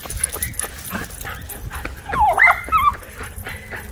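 Small dog whining: one high, squeaky whine about two and a half seconds in, rising and wavering in pitch for just under a second.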